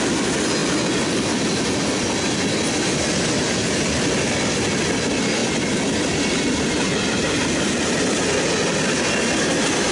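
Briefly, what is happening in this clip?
Freight train cars rolling past at close range: a steady rumble and clatter of steel wheels on the rails.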